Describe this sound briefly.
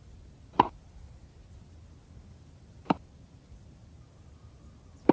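Tennis ball struck by a racket in a rally.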